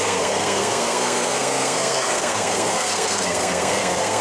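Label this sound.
hedge trimmer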